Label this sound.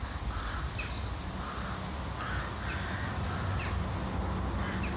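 bird flock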